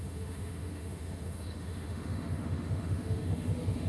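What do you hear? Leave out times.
Diesel locomotive engine rumbling as it approaches at low speed hauling passenger cars.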